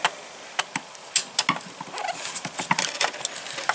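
Small metallic clicks and clinks of a Torx screwdriver and small metal parts against the chainsaw's housing as the oil pump's screws are worked loose. Scattered sharp ticks, the loudest about a third of the way in, with a cluster in the second half.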